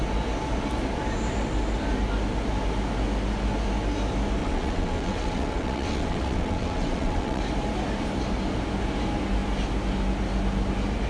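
Running noise inside a Tokyo Metro Marunouchi Line 02 series subway car in motion: a steady loud rumble of wheels and running gear with a constant high hum and a low drone.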